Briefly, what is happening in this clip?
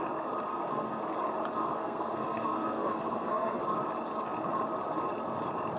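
Steady rolling noise of wheels on asphalt during a ride along a paved street, with a couple of faint clicks.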